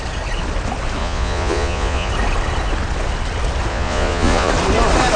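Small waves washing and splashing against jetty boulders at the water's edge, over a steady low rumble of wind on the microphone. Faint voices come in about four and a half seconds in.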